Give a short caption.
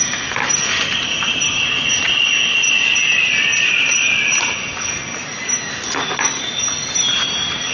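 Metal multi-tool and screwdriver bits clicking and knocking as they are handled in and out of a nylon pouch.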